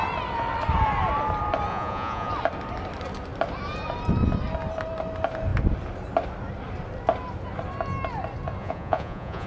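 Scattered long calls and whoops from people in the stands, each rising, held and falling away, with a few sharp clicks in between.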